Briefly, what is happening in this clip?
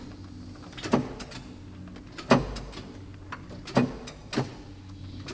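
Printing press machinery running, recorded for an experimental piece.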